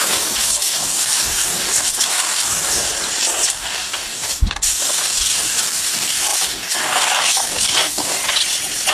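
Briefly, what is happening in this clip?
Steam cleaner's wand hissing steadily as light steam is sprayed over an electric scooter's deck.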